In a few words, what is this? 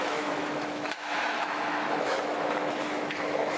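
ice skates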